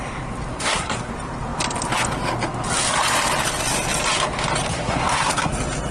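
Crunchy chewing of battered fried fish and rustling of the paper food box, heard as several short crackly bursts over a low steady hum.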